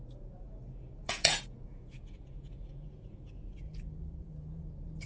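A sharp crunch about a second in, then scattered faint crunching clicks: a crisp panipuri shell being cracked and then chewed.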